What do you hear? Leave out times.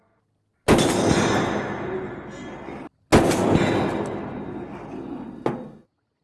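Two heavy rifle shots from a Barrett M82A1 .50 caliber, firing steel-core rounds at a louvered steel barrier, each with a long fading tail.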